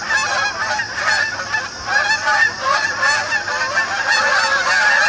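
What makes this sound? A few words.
Canada goose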